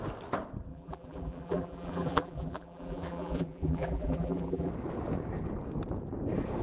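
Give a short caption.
Large tracked forestry processor running under load, its diesel engine and hydraulics working steadily while the head handles logs, with irregular sharp cracks of wood and brush breaking.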